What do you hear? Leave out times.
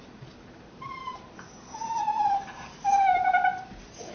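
Standard poodle whining.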